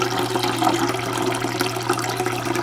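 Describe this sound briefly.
Water pouring and trickling into the plastic bottles of a homemade gravity-fed bottle fountain.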